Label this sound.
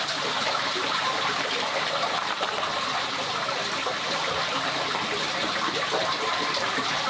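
river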